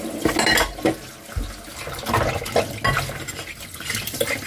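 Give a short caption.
Washing up by hand at a kitchen sink: a running tap splashing water, with repeated knocks and clatters of dishes.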